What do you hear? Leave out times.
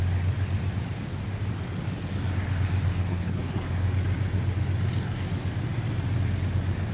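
KiwiRail freight train's diesel locomotives running under way.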